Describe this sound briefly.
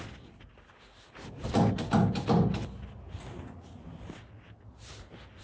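Retractable three-point seat belt being drawn across the body and buckled.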